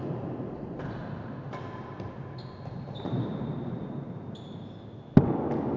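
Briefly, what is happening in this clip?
Real tennis ball being played: sharp hits of racket on ball and the ball striking the walls and floor of an indoor court, each echoing in the hall, coming irregularly through the rallies.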